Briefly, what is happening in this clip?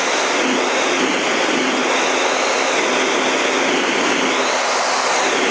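Steady cockpit noise of a Canadair CT-114 Tutor jet in formation flight: turbojet and airflow rushing, with a high whine that keeps wavering down and back up.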